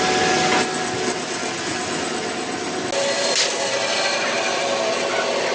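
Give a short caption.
Band saw running and cutting through a bark-covered log, a steady sawing hiss throughout.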